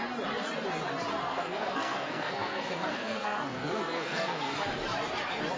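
A crowd of people chattering at once in a packed hall: a steady babble of many overlapping voices.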